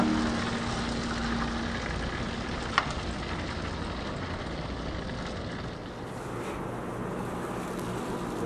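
Gas grill running with a steady rushing noise, with one sharp click about three seconds in, metal tongs against a foil tray.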